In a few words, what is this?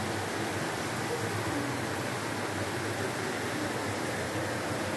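pool water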